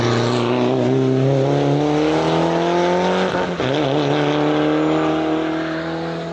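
Race car engine at full throttle accelerating uphill out of a hairpin. The pitch rises steadily, breaks and drops briefly about three and a half seconds in for an upshift, then climbs again and fades as the car draws away.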